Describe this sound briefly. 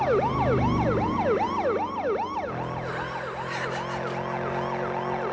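Police car siren on a fast yelp.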